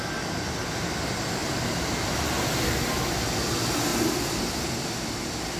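A JR Freight EF210 electric locomotive passes close by at low speed while accelerating, its motors and wheels running loudly on the rails. The sound grows loudest as the locomotive goes by, about two and a half to three and a half seconds in, and then carries on steadily as its container wagons roll past.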